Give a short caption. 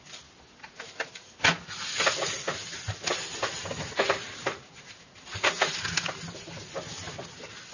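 Handling sounds: a paper tissue rustling and scattered clicks and knocks as a small plastic plug-in power adapter and its circuit board are handled and fitted back together.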